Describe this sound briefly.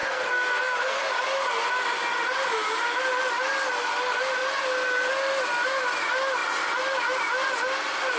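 A jigsaw cutting beech in short bursts, broken by cuts. For the last two thirds, an electric drill clamped in a drill stand spins a sanding disc against the wood, a steady motor whine whose pitch dips and recovers as the wood is pressed on the disc.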